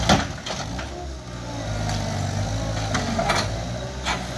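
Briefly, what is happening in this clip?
Skid steer engine running steadily, its pitch rising and falling as it works.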